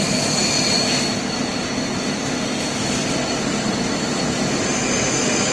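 Steady hiss and hum of a running induction shaft-insert machine, with a thin high-pitched whine held throughout.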